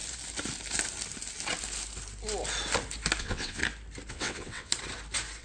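Crinkling plastic wrap and packaging being torn and handled, with many small irregular clicks, as a sealed box of trading-card mini tins is opened.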